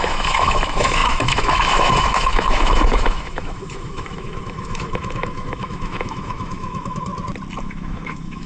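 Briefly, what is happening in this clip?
Water splashing and gurgling beside a wooden outrigger boat as a tuna is hauled aboard on a hand line.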